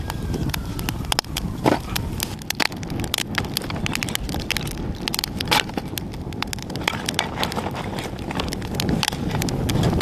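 Wood fire of split kindling crackling, with irregular sharp pops and snaps several times a second over a low rumble.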